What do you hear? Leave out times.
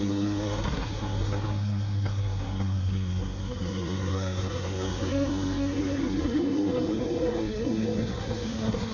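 Triumph Tiger 800's three-cylinder engine running under load on the move, with wind rush over the bike-mounted camera.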